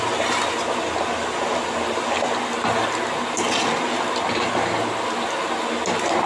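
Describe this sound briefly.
A thin, watery curry bubbling at a boil in a metal pot while a metal ladle stirs it. The ladle gives a few sharp clinks against the pot.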